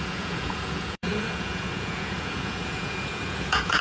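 Steady low kitchen background hum, cut off for an instant about a second in, with two sharp clicks near the end.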